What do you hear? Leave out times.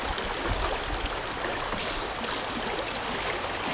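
Shallow river water running steadily over stony shallows, an even rushing sound.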